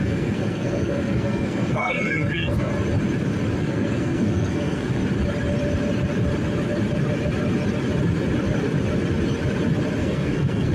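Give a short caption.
Car travelling at about 100 km/h, heard from inside the cabin: a steady rumble of tyre, wind and engine noise.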